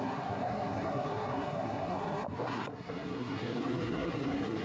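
Gas furnace running with its newly replaced Carrier inducer fan motor spinning: a steady mechanical hum and airy whoosh, with a brief dip about three seconds in.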